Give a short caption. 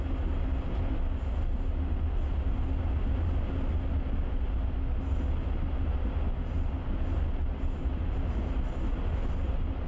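Amtrak passenger train running along the track, heard from inside the car as a steady low rumble.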